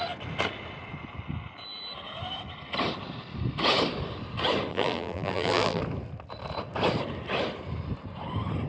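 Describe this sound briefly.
Arrma Big Rock V3 RC truck driving hard over loose gravel: tires scraping and spraying grit.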